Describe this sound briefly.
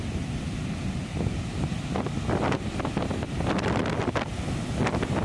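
Ocean surf breaking and washing up a sandy beach, under strong wind rumbling and buffeting on the microphone.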